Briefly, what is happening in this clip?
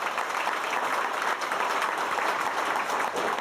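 A large seated audience applauding.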